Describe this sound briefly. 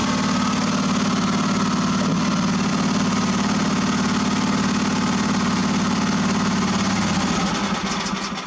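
Generator engine running steadily on wood gas from a home-built Imbert-type gasifier.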